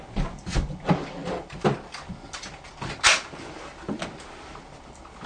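Scattered small knocks and clicks of someone moving about and handling things in a small room, with one sharper, louder knock about three seconds in.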